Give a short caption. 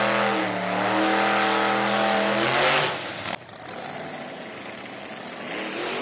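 8-71 supercharged small-block Chevy V8 in a Ford Ranger drag truck running hard at high revs.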